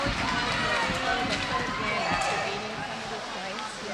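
Indistinct chatter of spectators talking close to the microphone, with a few sharp clacks of hockey sticks and puck on the ice.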